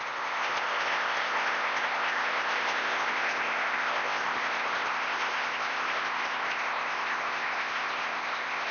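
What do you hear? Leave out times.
Sustained applause from a large audience.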